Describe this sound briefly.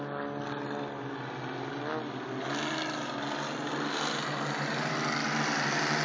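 Aerobatic propeller planes flying a display. The engine hum wavers up and down in pitch.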